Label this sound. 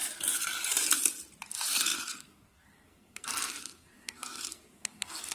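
toy car motor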